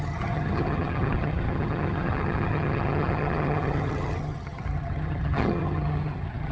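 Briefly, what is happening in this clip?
New Holland 7840's six-cylinder turbo diesel running through a straight-pipe exhaust, heard close to the exhaust stack. The tractor pulls steadily, with the revs sagging and picking back up several times.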